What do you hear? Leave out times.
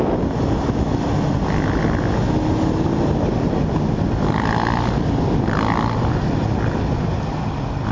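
Quad bike engine running at speed under heavy wind rush on the microphone, steady and loud.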